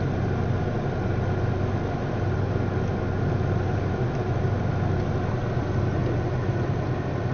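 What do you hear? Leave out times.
Vehicle engine idling steadily.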